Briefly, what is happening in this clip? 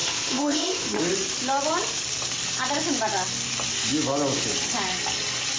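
Pieces of fish frying in oil in a wok, sizzling steadily as a metal spatula turns them, with a few light clicks of the utensil. A person's voice talks in short phrases over the sizzle.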